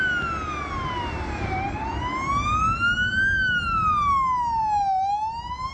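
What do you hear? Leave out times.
Emergency vehicle sirens from more than one vehicle.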